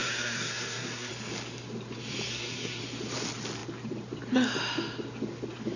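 Slow, deep breaths of a woman breathing through a labour contraction, with long exhales out through the mouth, over a steady low hum.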